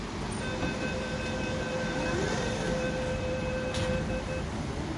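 Door-closing warning tone on an MTR K-Train: one steady tone lasting about four seconds while the sliding doors close, with a sharp knock about four seconds in as the doors shut. Steady train and station noise underneath.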